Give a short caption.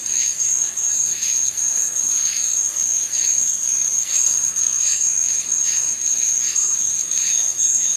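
Night insects calling: a steady high cricket trill.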